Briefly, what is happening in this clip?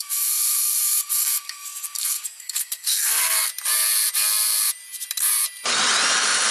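Electric drill with a twist bit boring into brass, running in short stop-start bursts.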